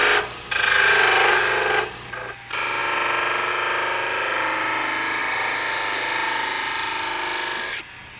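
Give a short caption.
Turning chisel cutting a spinning wooden spindle on a Carba-Tec mini lathe: a steady scraping, shaving sound of the tool on the wood over the lathe's motor hum, breaking off briefly several times.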